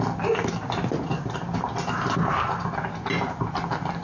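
A spatula scraping cooked minced beef off a plate into a saucepan of tomato sauce, with a few sharp taps of the spatula against the plate and pan.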